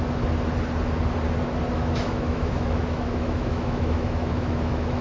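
Steady machine hum with a hiss over it, unchanging, with one brief faint high sound about two seconds in.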